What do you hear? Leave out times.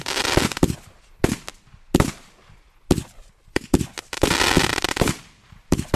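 Kimbolton Accolade 150-shot 20 mm firework barrage cake firing.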